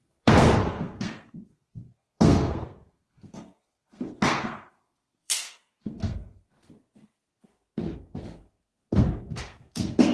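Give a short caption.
Irregular sharp thuds and slaps, some loud, come at uneven spacing throughout. They are the stamping footwork and strikes of a martial artist performing a Tai Chi Praying Mantis kung fu form.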